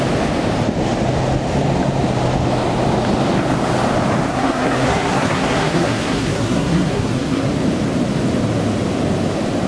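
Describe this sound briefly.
Heavy surf breaking, with wind buffeting the microphone.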